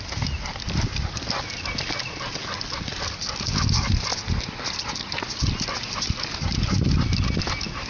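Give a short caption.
Footsteps of a person and a large dog walking on asphalt, with the dog's chain prong collar jingling. Irregular low rumbles come and go.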